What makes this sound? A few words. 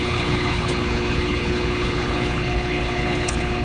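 key cutting machine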